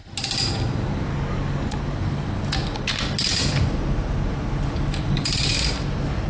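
Ratchet wrench clicking as it turns the hex plugs and bolts on the stainless-steel head of a high-pressure plunger pump: three short runs of fast clicks, with a few single clicks between.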